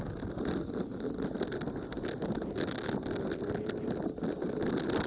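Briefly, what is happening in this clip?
Toyota Tacoma pickup driving on a dirt road, picked up by a camera mounted outside the truck: wind buffeting the microphone over the rumble of tyres on dirt and gravel.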